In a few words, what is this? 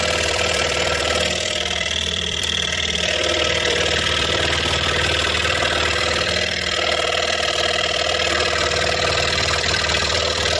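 scroll saw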